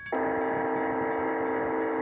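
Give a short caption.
Approaching locomotive's air horn sounding for a grade crossing.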